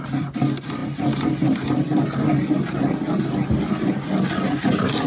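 Felt-tip marker scribbling quickly across paper on a wooden desk, a continuous scratchy rubbing.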